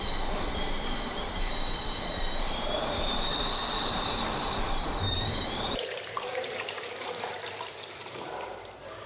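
A high, wavering screech over a low rumble cuts off abruptly about five and a half seconds in. It gives way to the quieter splash of a running tap as hands are rubbed under it.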